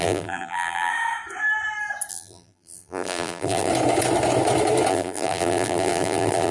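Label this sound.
sewing machine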